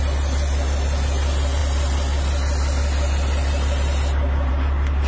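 Aerosol can of spray grease hissing in one continuous spray of about four seconds while greasing a semi truck's fifth-wheel hitch, over the steady hum of the truck's engine idling.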